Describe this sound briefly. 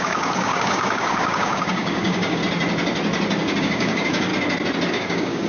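Miniature live-steam locomotive running along its track, with rapid clicking from the wheels and motion.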